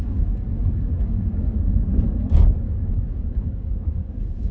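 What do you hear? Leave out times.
Street traffic going by as a low, steady rumble.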